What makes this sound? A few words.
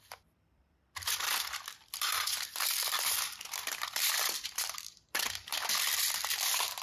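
plastic toys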